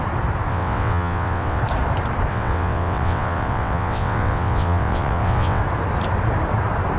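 Aluminum tent pole sections clicking and tapping against each other as they are handled and fitted together. There are about a dozen light, sharp clicks, scattered from about one and a half seconds in to near the end, over a steady background rumble.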